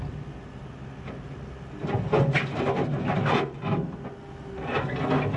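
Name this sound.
skid steer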